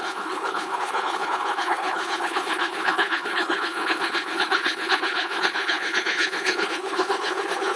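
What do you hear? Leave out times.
HO scale MTH Southern Pacific Daylight model train running past close by: the steam locomotive and its passenger cars make a steady rushing clatter, full of fast fine ticking.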